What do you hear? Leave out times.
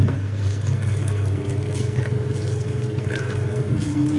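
Salted grated zucchini squeezed by hand, its juice dripping and trickling into a plastic bowl, over a steady low hum.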